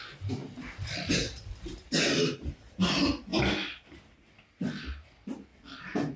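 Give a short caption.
Pigs grunting during mating, a boar mounted on a sow.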